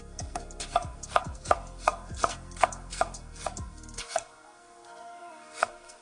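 Nakiri knife slicing through mango onto a wooden cutting board: a quick, even run of knocks, about three a second, that stops a little past halfway, followed by one more knock near the end.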